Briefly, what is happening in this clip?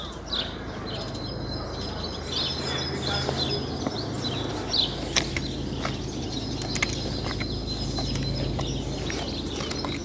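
Outdoor ambience with a small bird singing in repeated short, high chirping phrases and a few scattered clicks.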